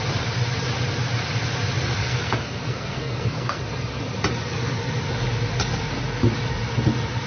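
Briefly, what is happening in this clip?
Pork pieces sizzling as they fry in a nonstick pan, under a steady low hum.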